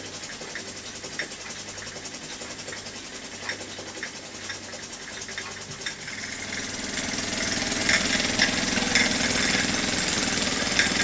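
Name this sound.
toy steam engine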